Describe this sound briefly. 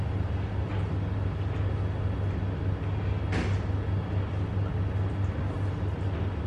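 Steady low hum of room tone.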